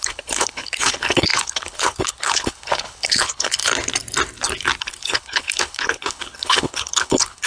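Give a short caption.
Close-miked chewing of raw shrimp sashimi with flying fish roe, wet and sticky, with many small irregular crunches and pops as the roe is bitten.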